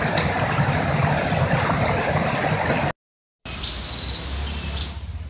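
Shallow forest stream rushing over rocks, a dense steady water noise that cuts off abruptly about two and a half seconds in. After a brief silence comes a quieter outdoor background with a low hum and a few high-pitched chirps.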